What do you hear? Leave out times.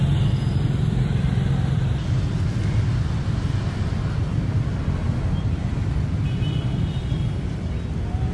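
Steady street traffic noise.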